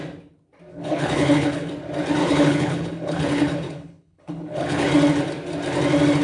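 Sewing machine running in three short runs, with brief stops about half a second in and about three and a half seconds in, stitching a folded narrow rolled hem in fabric.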